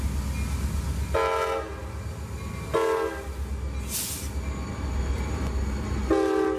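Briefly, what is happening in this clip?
A CSX freight train's diesel locomotive sounds its multi-note air horn in a series of about seven blasts, the early ones long and the later ones shorter, as it approaches a road grade crossing. Under the horn there is a steady low rumble from the passing locomotives.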